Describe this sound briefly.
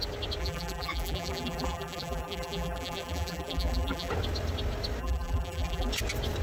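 A handful of sharp metallic clanks and knocks, scattered through, from an engine hanging on an engine hoist being guided and lowered into a car's engine bay, over a steady low hum.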